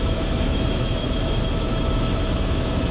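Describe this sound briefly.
Helicopter in flight heard from inside the cabin: a steady engine whine over a deep rotor drone.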